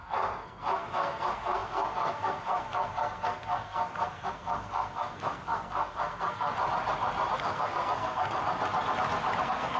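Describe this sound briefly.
Steam exhaust chuffs from a Märklin model steam locomotive's sound decoder as the train pulls away.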